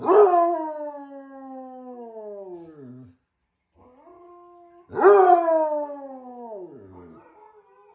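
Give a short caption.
Basset hound howling: three long howls, each sliding down in pitch as it fades.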